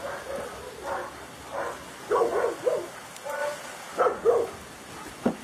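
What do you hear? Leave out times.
Dogs barking over and over, in clusters of a few barks with short pauses between.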